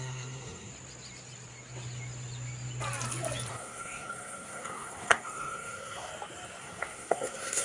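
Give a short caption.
Onions sizzling in hot oil in an earthenware pot, stirred with a spatula that scrapes and clicks against the clay.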